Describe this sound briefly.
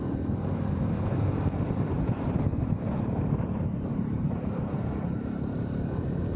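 Kymco SZ150 scooter's engine running under way in traffic, its note rising and falling with the throttle.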